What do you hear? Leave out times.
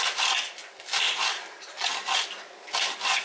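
Knife slicing through crisp romaine lettuce on a glass cutting board: short crunchy cuts, each ending in a light tap of the blade on the glass.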